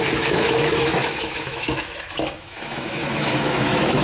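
Water running from a kitchen tap into a stainless steel sink, a steady rush that dips briefly about two seconds in, over a faint steady hum.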